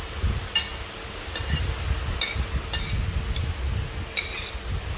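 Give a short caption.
Cutlery clinking against a plate, about eight light clinks spaced unevenly, over a low rumble and a faint steady hum.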